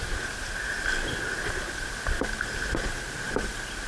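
Footsteps through brush and leaf litter: three soft steps a little over half a second apart in the second half, over a steady high-pitched hum.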